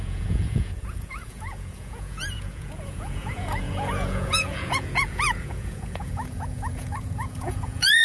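Puppies crying: many short, high, rising-and-falling cries, scattered at first and then louder and higher near the end. They are the distress cries of abandoned puppies caught in a sack.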